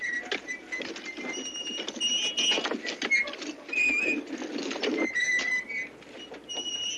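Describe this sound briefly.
Clatter of hand mining work: metal picks and shovels striking and scraping rock, with many sharp clinks and short metallic rings.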